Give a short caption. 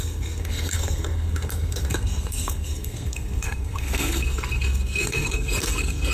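Clicks, taps and light clinks of a plastic-and-metal foot pump being handled, its pedal lifted and hose moved about.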